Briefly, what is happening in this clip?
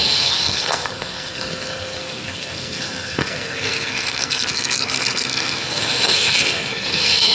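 MN99S radio-controlled 4x4 crawler's small electric motor and gears whining in short bursts as it is throttled over dirt and grass, with tyres scuffing the ground and a few clicks.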